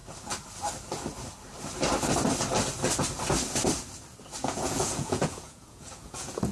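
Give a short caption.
A dog and a rooster tussling on a leather couch.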